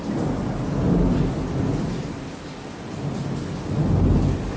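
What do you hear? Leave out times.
Thunderstorm: rolling thunder rumbling in several swells over steady rain.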